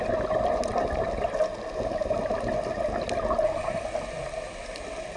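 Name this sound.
scuba bubbles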